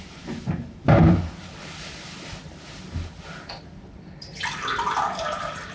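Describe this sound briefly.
Kitchen handling sounds.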